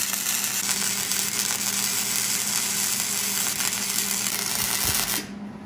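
Wire-feed (MIG) welder arc crackling steadily while welding steel angle iron, stopping abruptly about five and a half seconds in; a low steady hum carries on underneath.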